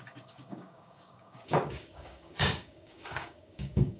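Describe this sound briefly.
Scattered light clicks and knocks of a T-handle screwdriver turning screws into the plastic housing of a Paslode IM350 nail gun, and of the gun and tools being handled.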